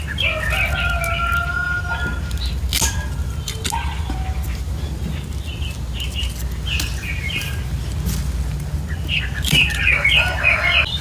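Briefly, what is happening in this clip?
Birds chirping on and off, with two sharp clicks.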